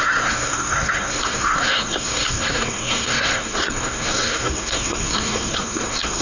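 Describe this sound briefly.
Chopsticks clicking and scraping against a bowl while someone eats.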